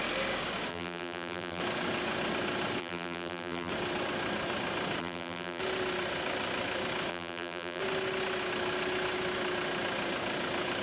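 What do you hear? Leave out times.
Car driving along a narrow country lane: steady engine and road noise.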